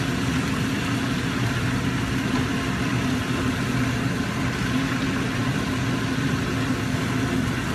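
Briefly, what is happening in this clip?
Steady hum of a kitchen range hood fan running over a gas burner.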